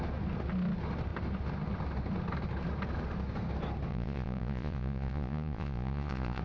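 Steady drone of a Cessna 172's piston engine and propeller heard inside the cabin, with a constant rush of air noise over it.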